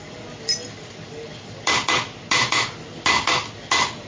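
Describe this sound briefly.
Hammer tapping on the metal end cover of a single-phase monoblock pump motor, about fifteen sharp metallic knocks in quick bunches, to seat the cover evenly while its bolts are tightened.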